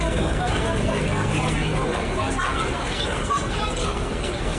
Legoland, Denmark, people
Binaural listening with Sennheiser Ambeo smart headset